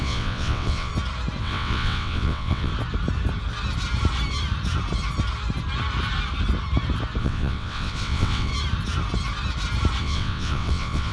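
A large flock of geese, about two hundred birds, honking continuously as they take flight, flushed by a dog. A steady low rumble runs underneath.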